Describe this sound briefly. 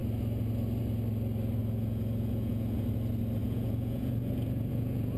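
Quad (ATV) engine heard from on board, running steadily at low speed.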